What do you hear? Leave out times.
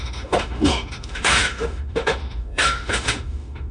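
Metal clanks and knocks during weighted pull-ups, as the weight hanging from the belt and the pull-up tower rattle with each rep. There are several sharp hits.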